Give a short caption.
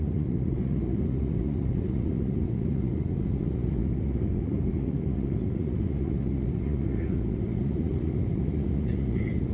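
Steady low rumble of cabin noise inside an Airbus A320-232 climbing after takeoff: its IAE V2500 turbofans at climb thrust and air rushing past the fuselage.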